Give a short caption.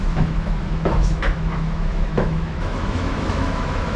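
Steady low drone of a large ferry's engines and ventilation, heard inside a cabin.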